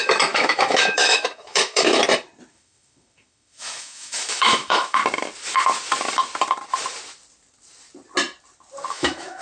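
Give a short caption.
Dishes, pots and utensils being handled.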